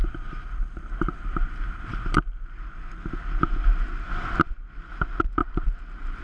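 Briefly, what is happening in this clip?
Skis running and scraping over packed snow, with wind buffeting a helmet-mounted GoPro's microphone in a low rumble and irregular clicks and knocks from the skis.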